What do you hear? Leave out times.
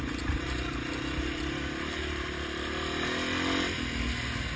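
Yamaha TW200 dual-sport motorcycle's single-cylinder four-stroke engine running over a rough dirt trail, its pitch rising and falling with the throttle.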